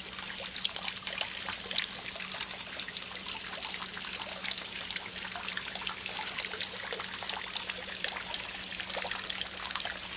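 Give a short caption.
Spring water pouring in a thin stream from a spout into a stone pool, trickling and splashing steadily.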